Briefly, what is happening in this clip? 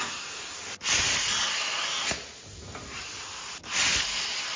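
A plasma cutter hissing through steel tubing in several short cut-together bursts.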